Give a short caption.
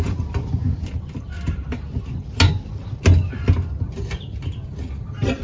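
Irregular clicks and knocks of metal parts being handled and fitted as an amplifier's heatsink and circuit board go into its sheet-metal chassis, with a screwdriver at work.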